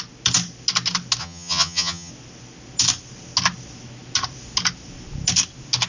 Sonido #10 - Teclado
Teclado beat field-recording pc teclado keyboard loop ambient noise typing sound
typing, ambient, sound, noise, keyboard, loop, pc